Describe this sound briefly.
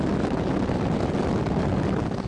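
A 50 hp Johnson outboard motor runs steadily as the speedboat cruises, with wind buffeting the microphone and water rushing past the hull.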